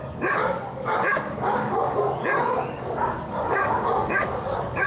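Dogs barking repeatedly, short sharp barks coming about twice a second at uneven intervals.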